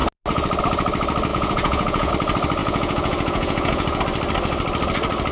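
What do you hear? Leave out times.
1925 Kromhout M2 tractor engine running steadily at idle with an even, rapid beat.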